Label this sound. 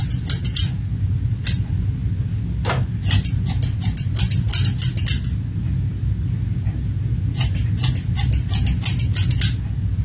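scissors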